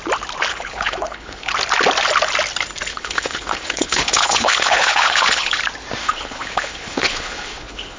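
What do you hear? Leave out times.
A hooked brook trout thrashing and splashing in the shallows at the water's edge as it is played in and landed.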